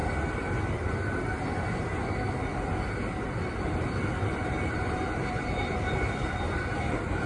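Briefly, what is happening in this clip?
Amtrak Northeast Regional passenger train running along the track, heard from on board: a steady, loud rumble of wheels on rail, with a few faint high steady tones above it.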